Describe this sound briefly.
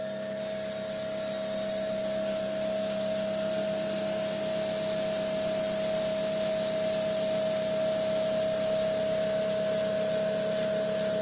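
Homemade snow cannon running: the motors of a pressure washer and an air compressor give a steady hum, over the hiss of air and water spraying from the nozzle.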